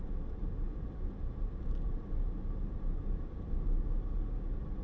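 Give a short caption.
Car driving at road speed, heard from inside the cabin: a steady low rumble of tyre and engine noise.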